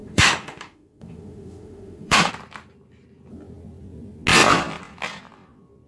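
Three sharp gunshot-like bangs about two seconds apart as toy dart guns fire suction-cup darts, the last one longest, each followed by a fainter click.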